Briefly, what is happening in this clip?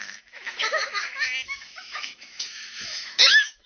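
Laughter in repeated short bursts, including a toddler's high-pitched giggling and breathy squeals, with brief pauses between bursts.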